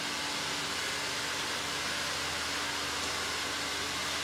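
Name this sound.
mechanical hum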